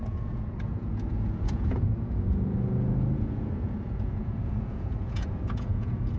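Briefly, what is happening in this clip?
Audi R8 V10 engine heard from inside the cabin.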